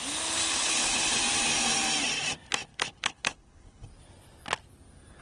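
Cordless drill/driver driving a screw through a door hinge into wood: the motor spins up and runs steadily for a little over two seconds, then stops. A quick run of four or five sharp clicks follows, and one more about a second later.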